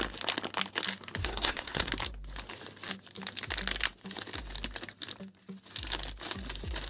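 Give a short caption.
Thin clear plastic bag crinkling and rustling as hands work a circuit board out of it, going on and off with short pauses.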